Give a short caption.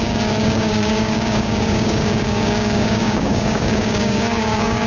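DJI Phantom 2 quadcopter's electric motors and propellers buzzing steadily while it descends to land in strong wind, the pitch wavering slightly as the motors keep adjusting, with wind noise on the microphone.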